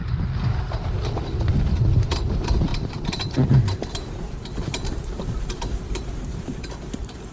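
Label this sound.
horse cart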